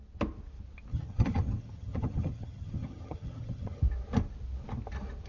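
Scattered small clicks and ticks as the nut of a flexible faucet supply line is threaded by hand onto a shut-off valve, with low handling rumble; two sharper clicks stand out, one early and one near the end.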